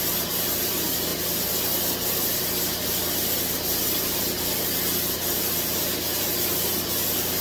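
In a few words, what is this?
paint sprayer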